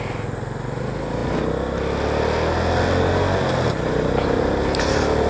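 Motorcycle engine pulling away, its pitch climbing, dropping briefly about three and a half seconds in, then climbing again, louder toward the end.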